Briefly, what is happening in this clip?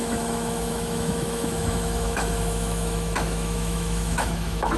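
Cat 308 mini excavator's diesel engine running steadily.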